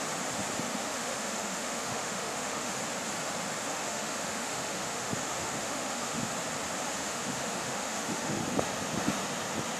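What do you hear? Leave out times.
Muddy floodwater of the Gravina torrent in spate, rushing steadily over its gravel bed with an even, unbroken noise.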